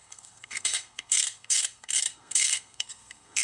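A razor knife blade scraping a 3D-printed PLA part in a run of short, repeated strokes, shaving off leftover support material.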